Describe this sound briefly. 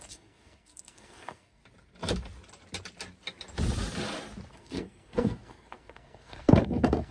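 Irregular knocks, clicks and clatter.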